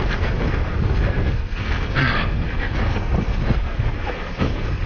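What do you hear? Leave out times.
Mountain bike riding fast down a dirt woodland trail: heavy wind buffeting the handlebar camera's microphone over the rumble of the tyres and the rattle of the bike on roots and ruts.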